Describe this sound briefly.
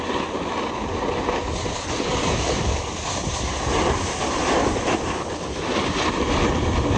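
Wind rushing over the microphone and edges scraping and chattering over firm, packed snow while descending a ski slope at speed, a continuous loud rumble that swells and eases.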